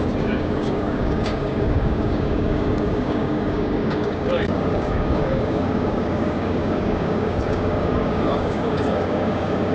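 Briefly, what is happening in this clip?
Steady mechanical drone of running machinery, holding one pitch with several tones.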